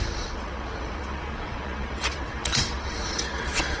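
Tarot cards being slid off a held hand and laid onto a pile: a handful of light card clicks and rustles, the sharpest a little before two and a half seconds in, over a steady low hum.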